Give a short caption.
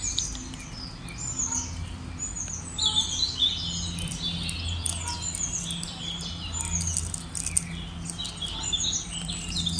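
Several songbirds chirping and singing, many short calls and warbles overlapping, over a low steady background hum.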